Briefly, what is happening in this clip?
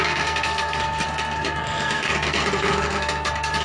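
Motorised wooden oil ghani running, its wooden pestle turning in the mortar and grinding oilseeds, over a steady mechanical whine.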